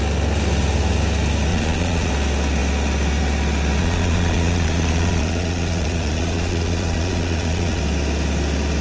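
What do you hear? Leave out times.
Small farm tractor's engine running steadily, heard from a distance, as it drags an implement through a flooded rice paddy.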